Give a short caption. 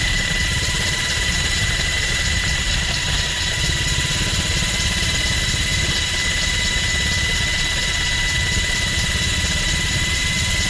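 Coast Guard MH-60 Jayhawk helicopter in flight, heard from inside the cabin with the side door open. Its twin turbine engines and rotor make a loud, steady rumble, with a steady high-pitched whine over it.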